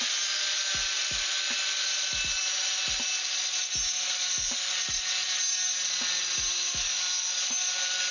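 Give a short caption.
Angle grinder with a 115 mm tungsten-carbide-grit wood-cutting disc sawing through an OSB board: a loud, steady grinding whine with a rasping cut and scattered low thumps.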